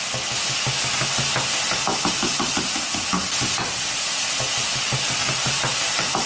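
Minced meat sizzling as it browns in a nonstick frying pan, with a steady hiss of frying fat. A spatula stirring and breaking up the meat makes many quick scrapes and taps against the pan, thickest from about one and a half seconds in.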